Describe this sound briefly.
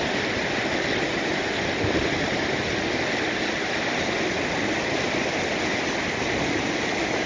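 Waterfall rushing, whitewater pouring over rocks and down a narrow rocky channel in a loud, steady rush.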